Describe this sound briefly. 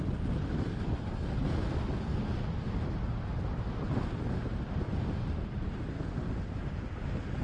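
Steady rumbling noise of a car on the move: wind buffeting the microphone over road noise, with no breaks or changes.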